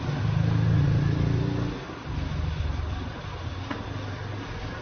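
A low engine hum, loudest in the first couple of seconds, breaking off briefly and running on for a couple more seconds before fading, with one faint click near the end.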